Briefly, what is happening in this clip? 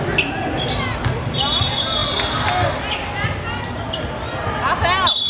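Basketball game on a hardwood gym floor: the ball bouncing as it is dribbled, with short high squeaks of sneakers on the court, all echoing in a large hall over spectators' voices.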